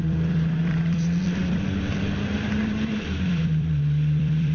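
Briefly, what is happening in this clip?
Racing car engine heard from an onboard camera, revving up and dropping back again and again through gear changes at racing speed, with wind and road noise.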